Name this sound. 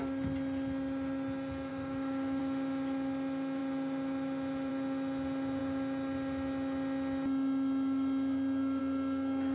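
winch motor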